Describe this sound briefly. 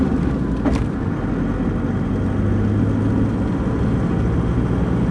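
A car driving at steady speed, heard from inside the cabin.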